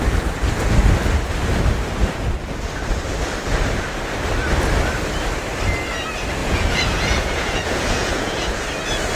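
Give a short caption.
Small sea waves breaking and washing up the beach, with gusty wind buffeting the microphone.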